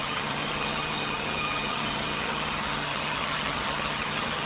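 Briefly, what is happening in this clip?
EZ Boardwalk 40 band sawmill running under load: its engine runs steadily while the band blade cuts lengthwise through a log.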